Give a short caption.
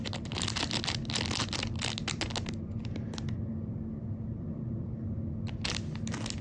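Thin clear plastic jewelry bags crinkling and tearing as they are handled and opened, in irregular bursts with short pauses between them.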